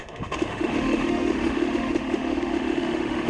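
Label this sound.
motorcycle engine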